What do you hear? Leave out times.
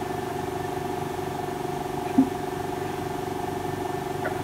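A faint, steady hum made of several constant low tones, like room or appliance hum.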